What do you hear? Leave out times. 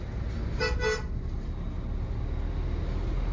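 Inside a container truck's cab.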